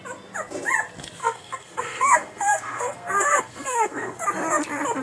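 Week-and-a-half-old German Shorthaired Pointer puppies squeaking and whimpering in a string of short calls that rise and fall in pitch, two or three a second.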